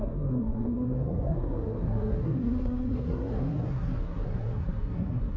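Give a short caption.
BMW M2 Competition's twin-turbo 3.0-litre straight-six doing a launch-control start, heard from inside the cabin.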